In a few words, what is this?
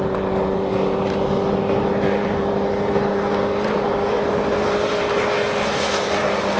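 engine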